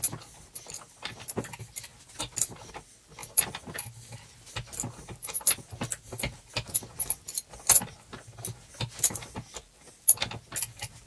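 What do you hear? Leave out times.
Steel motorcycle roller chain clinking and rattling as it is handled and fed link by link through a bench vise, in many small irregular metallic clicks and jingles.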